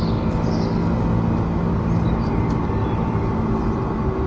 Eckenheim, Frankfurt am Main, Deutschland - Morning Ambience with birds
Recording of the morning ambience at my trainstation. at this time of the year there are plenty of birds active in the morning. there is also the traffic in the background.
Frankfurt am Main, Germany, 23 March 2015